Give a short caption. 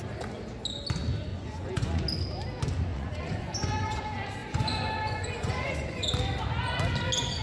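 Basketball being dribbled and bouncing on a hardwood gym floor, with sneakers squeaking and players and spectators calling out. Everything echoes in the large gym.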